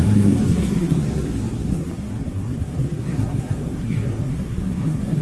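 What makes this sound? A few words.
vehicle engine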